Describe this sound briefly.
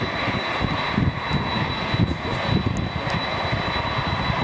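Boeing 747-400F's four jet engines running, a loud steady roar with a high whine, as the freighter moves onto the runway for takeoff.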